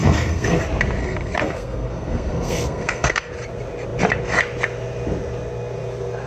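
Inside a 105 series electric train braking to a stop: the low rumble of the wheels and MT55A traction motors fades. Several short sharp squeaks and clanks come between about one and a half and four and a half seconds in, then a steady low hum from the onboard equipment as the train stands.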